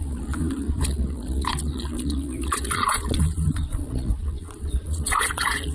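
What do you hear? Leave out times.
Dog splashing in a shallow stream while biting and pawing at a submerged tree root.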